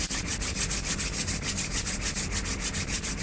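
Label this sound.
hands rubbing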